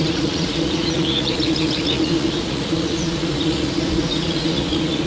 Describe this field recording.
Bees collecting pollen in Sycamore. Zoom H2N